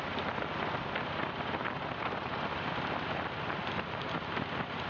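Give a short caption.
Motorcycle riding in the rain: steady wind and road noise, with sharp ticks of raindrops hitting the camera.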